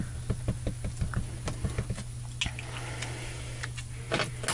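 Small Altenew dye ink cube dabbed again and again onto clear photopolymer stamps, making a run of faint light taps, several a second. A louder double click comes near the end.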